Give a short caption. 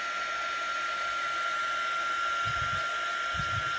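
Wagner HT400 heat gun switching on and running steadily, a rushing fan hiss with a steady high whine. It is blowing over freshly poured clear epoxy resin to smooth it and pop the bubbles.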